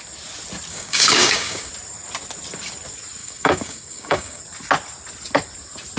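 A loud, short noisy burst about a second in, then sharp knocks at an even pace, about three every two seconds, over a steady high insect buzz.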